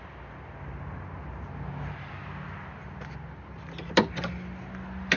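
Two sharp knocks about a second apart near the end, over a steady low hum.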